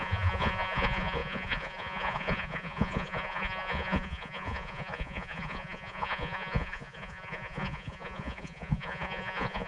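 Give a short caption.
Seawater lapping and sloshing around a kayak hull inside a rock sea cave, a dense patter of small splashes and clicks.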